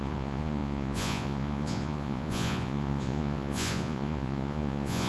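A weightlifter's sharp, hissing breaths during bench-press reps, one about every second and a half, over a steady low hum.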